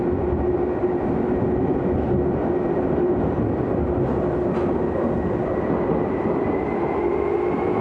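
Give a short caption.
Tokyu 8500 series electric train heard from inside the car as it accelerates.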